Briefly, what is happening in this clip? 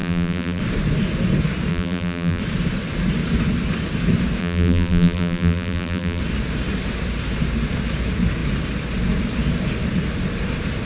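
Steady rain falling.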